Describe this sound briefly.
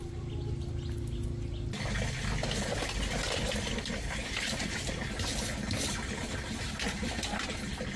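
Knocks and clatter of firewood and pots at a clay wood-fired hearth, with faint bird chirps.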